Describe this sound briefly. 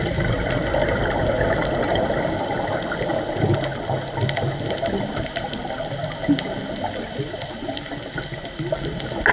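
Underwater reef ambience picked up through a camera housing: a steady, uneven low water noise with many faint scattered clicks.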